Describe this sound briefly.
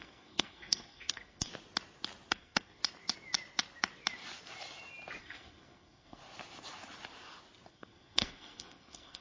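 Flint being knapped.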